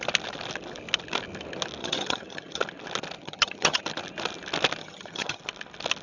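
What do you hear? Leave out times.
Specialized Stumpjumper mountain bike ridden over a dirt trail, heard through its frame: tyres rolling and crunching over dirt and dry leaves, with constant rattles, clicks and knocks as the bike bounces over the ground.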